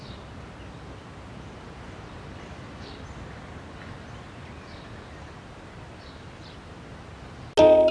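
Steady low outdoor background noise with a few faint, short bird chirps. About seven and a half seconds in, a guitar suddenly starts playing plucked notes, much louder than the ambience.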